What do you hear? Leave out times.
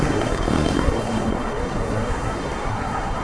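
Motorcycle riding through city traffic: steady engine and road noise with wind rushing over the on-board microphone.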